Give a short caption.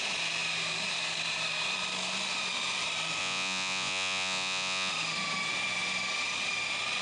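Handheld electric rotary polisher with a buffing pad running at a steady high whine while buffing the metal side of a flatbed deck.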